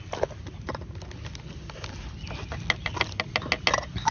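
Light metallic clicks and clinks of a titanium cook pot and its lid being handled and the lid lifted off, a few at first and then a quick run of them in the second half.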